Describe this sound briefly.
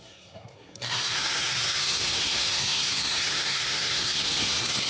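Handheld power drill running with its bit in a small hole, widening it so a cable will pass.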